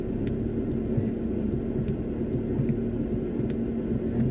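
Steady low hum inside a stopped car's cabin in the rain, with faint sharp ticks roughly every second.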